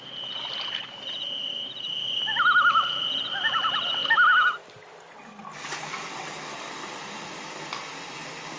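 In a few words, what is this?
bath tap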